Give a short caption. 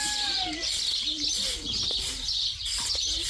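Small birds chirping in a continuous high chatter.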